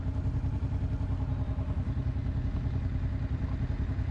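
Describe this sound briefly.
Motorcycle engine running as the bike pulls away and rides along, a steady hum for most of the time.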